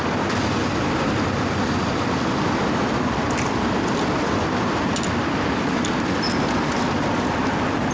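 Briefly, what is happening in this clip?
Steady traffic noise of a line of cars driving past through a roundabout, with a few faint short clicks and chirps.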